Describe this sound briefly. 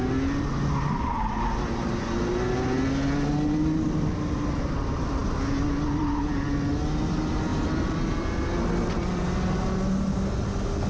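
Rotax 125 Junior Max Evo kart's single-cylinder two-stroke engine at racing pace, its pitch climbing and dropping again and again as it accelerates and lifts through a run of corners, over a constant rush of noise.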